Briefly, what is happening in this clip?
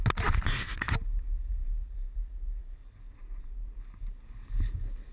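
Wind rumbling over a moving action camera's microphone during a fast run down a ski slope.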